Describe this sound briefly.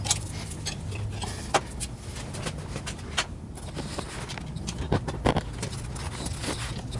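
Metal-on-metal handling of a combination bandsaw's steel vise and miter jaw: scattered light clicks and taps.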